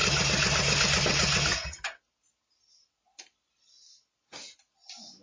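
Motorcycle engine idling with a steady, rhythmic beat through exhaust pipes with their baffle inserts back in, then shut off about one and a half seconds in. A few small clicks and knocks follow.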